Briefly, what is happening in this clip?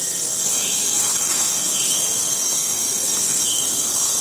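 Insect chorus.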